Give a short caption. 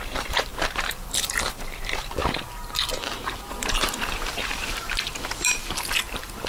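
Close-miked eating: a woman slurping wide mianpi noodles and chewing them with crunchy cucumber and carrot shreds, with many small wet mouth clicks.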